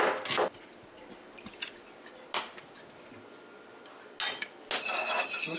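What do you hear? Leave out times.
A metal fork clinks and beats against a small ceramic bowl as a mayonnaise and soy sauce dressing is mixed.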